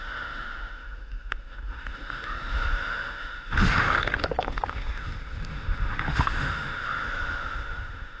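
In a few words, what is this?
sea waves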